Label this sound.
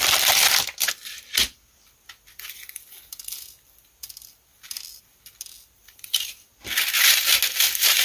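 plastic packaging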